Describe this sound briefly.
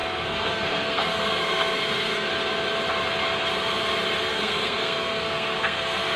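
Sawmill band saw running without a break as it rips a pulai (Alstonia) log lengthwise into boards, a steady machine noise with an even whine.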